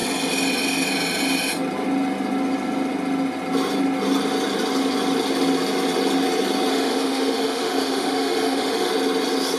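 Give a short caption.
Lapidary grinding machine running steadily: its electric motor hums as the horizontal disc spins, and a gemstone is rubbed against the disc.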